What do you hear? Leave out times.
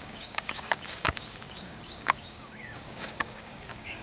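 Irregular snapping and rustling of twigs, dry grass and brush as a wild Asian elephant moves and feeds in scrub.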